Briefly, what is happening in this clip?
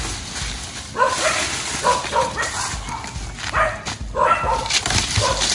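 Repeated short animal calls, several in quick succession at times.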